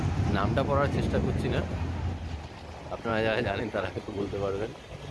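Street traffic: a low vehicle rumble, heaviest in the first half and easing off, with voices talking over it.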